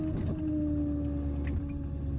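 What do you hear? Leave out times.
2015 GMC Sierra 3500HD wrecker with its 6.6 Duramax diesel driving along a road, heard from inside the cab.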